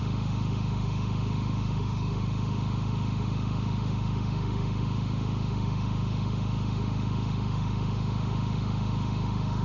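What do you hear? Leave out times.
An engine idling steadily at one even pitch, with no revving.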